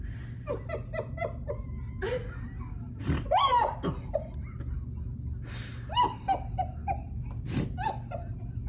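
A person laughing hard in repeated bursts: quick ha-ha pulses about half a second in, the loudest, shrieking peak of laughter near four seconds, and further bursts later on.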